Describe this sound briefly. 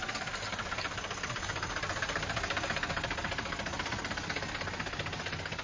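Diesel engine of a Hoa Mai light dump truck running steadily at close range.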